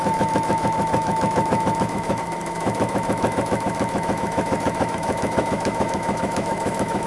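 Domestic sewing machine stitching steadily in ruler-work quilting, with the fabric guided by hand against a template under the ruler foot. Its motor whines on one steady note over a rapid, even ticking of the needle.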